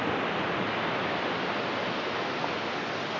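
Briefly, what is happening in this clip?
Ocean surf breaking and washing up a sandy beach.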